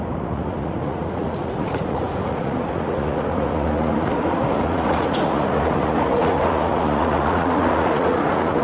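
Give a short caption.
Street and ride noise from an electric bike moving along a city street under an elevated railway. A steady whine is held through most of it.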